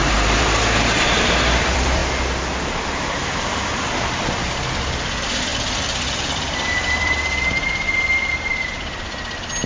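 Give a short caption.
Road traffic on a busy city street.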